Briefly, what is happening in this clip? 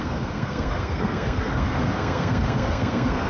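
Steady noise of a U.S. Coast Guard MH-65 Dolphin helicopter flying low over the water.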